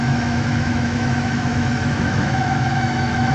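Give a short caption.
Kelana Jaya Line LRT train, driven by linear induction motors, running steadily along the elevated guideway, heard from inside the car: an even running rumble with a steady whine at a few fixed pitches.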